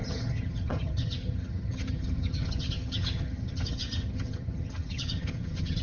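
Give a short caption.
Rapid high-pitched chirps and squeaks repeating throughout.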